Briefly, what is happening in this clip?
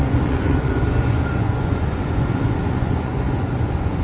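Steady low rumbling background noise with no speech, even throughout.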